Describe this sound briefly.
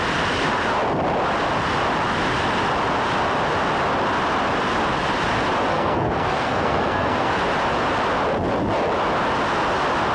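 Loud, steady rush of freefall wind buffeting a wrist-mounted camera's microphone during a tandem skydive.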